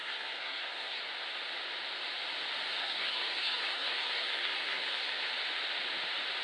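Wind rushing steadily through the leaves and branches of trees, a continuous hiss that swells a little about two and a half seconds in.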